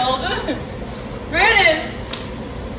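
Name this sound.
voice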